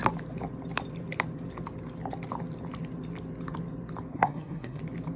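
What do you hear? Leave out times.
Shepherd-mix dog gnawing and chewing a hard "everlasting" chew treat, with wet chewing and scattered crunches and clicks of teeth on the treat.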